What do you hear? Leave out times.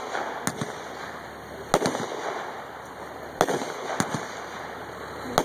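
Mortar-fired aerial firework shells going off.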